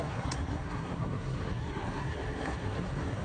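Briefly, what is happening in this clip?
Steady low rumble of tyres and wind inside the cab of an electric-converted Chevy pickup cruising at freeway speed.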